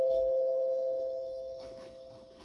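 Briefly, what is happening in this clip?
The fading tail of a two-note ding-dong chime.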